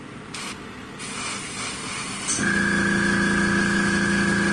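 Airbrush hissing as it sprays paint, first in a short burst and then steadily. A little past halfway the airbrush compressor kicks on and runs with a steady hum.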